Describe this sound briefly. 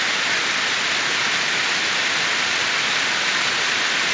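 Heavy rain pouring steadily onto corrugated metal roofing and foliage, an even unbroken patter.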